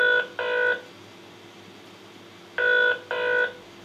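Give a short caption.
Telephone ringing tone as a caller hears it, recorded from a real telephone: a double ring of two short tones close together.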